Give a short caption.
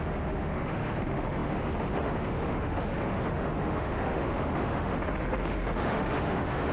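Loud, steady rush of wind buffeting the microphone on a moving motorcycle, mixed with the engine and road noise of riding through scooter traffic.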